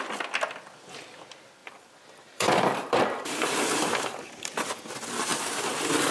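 Coarsely ground charcoal pieces being stirred by hand in a plastic tub: a crunchy, clinking rustle, with a couple of sharp clicks about two and a half seconds in.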